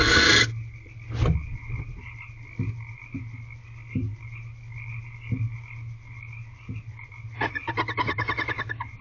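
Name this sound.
barn owl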